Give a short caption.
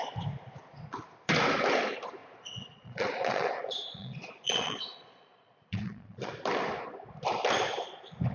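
Squash rally.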